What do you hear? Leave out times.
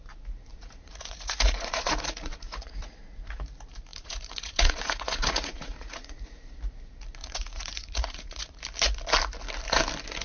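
2017 Panini Classics football card pack wrappers being torn open and crinkled by hand.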